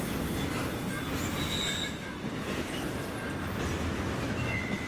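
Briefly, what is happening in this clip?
Double-stack intermodal freight cars rolling past close by: a steady rumble of steel wheels on the rails, with scattered wheel clicks and thin, high wheel squeals that come and go.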